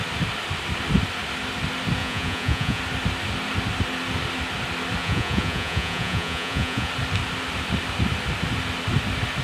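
Steady whirring hum with a faint low tone, broken by frequent soft low bumps.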